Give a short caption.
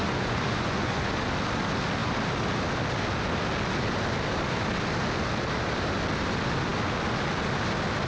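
Cessna Turbo Centurion in flight: its turbocharged six-cylinder engine and propeller running steadily, blended with a constant rush of wind, with no change in pitch or level.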